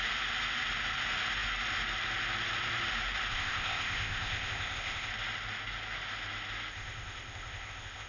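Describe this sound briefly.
Wind rushing past a helmet-mounted camera over the inline-four engine of a BMW K1300S at speed.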